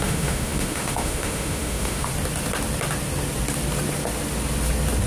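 Homemade slime being kneaded and squeezed by hand in a plastic tub: irregular small sticky clicks and pops, roughly two a second.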